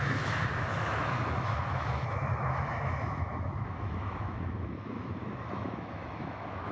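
Ryanair Boeing 737-800's CFM56 jet engines running at low thrust as it taxis. The engine whine and rumble fade gradually as the aircraft turns away.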